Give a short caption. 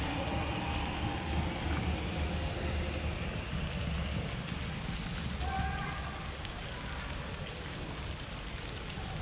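Indistinct distant voices of an outdoor crowd over a steady rushing hiss.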